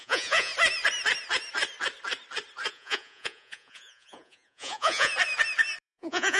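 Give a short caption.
Laughter in quick, high-pitched bursts, coming in four bouts with short breaks between them.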